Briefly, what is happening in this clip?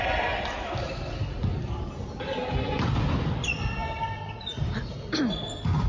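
Indoor volleyball play: the ball being struck and hitting the floor again and again, with players' calls and shouts in the gym.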